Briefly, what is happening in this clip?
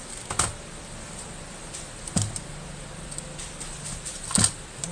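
Scattered light clicks and three sharper knocks.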